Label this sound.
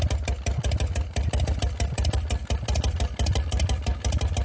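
motorcycle engine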